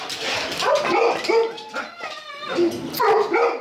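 A pet dog vocalizing: a run of several short barks and whines, each call bending in pitch.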